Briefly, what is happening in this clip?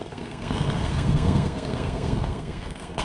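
Vinyl of a large inflatable wolf pool toy being pressed and handled: rubbing and squeaking plastic with air rushing out of its punctures.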